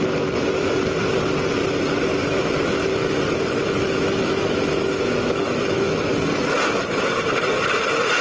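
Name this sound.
car crash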